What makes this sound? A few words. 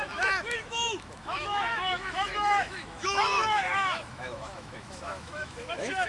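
shouting voices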